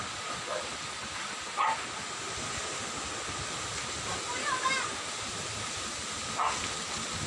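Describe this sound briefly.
Steady noise of strong storm wind and rain.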